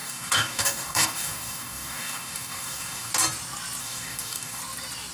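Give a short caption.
Steaks frying in butter in a pan, a steady sizzle, while a slotted spatula turns them over with several sharp clicks and knocks against the pan.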